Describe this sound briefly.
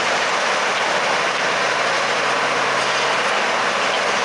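Steady outdoor urban background noise: an even hiss with a low engine hum that changes pitch a couple of times, and a few faint clicks.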